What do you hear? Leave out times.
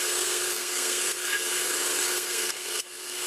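Narrow-belt bench sander running, with a block of wood pressed against the moving belt and being sanded. It has a steady hum under the rough sanding noise.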